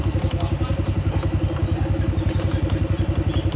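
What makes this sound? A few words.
motorcycle engine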